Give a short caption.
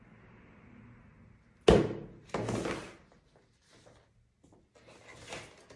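Printed manuals and leaflets being handled and shuffled on a table.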